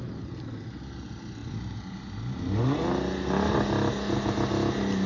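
Stock Dodge Charger engine idling through its factory exhaust, then revved up about two and a half seconds in and held at higher revs.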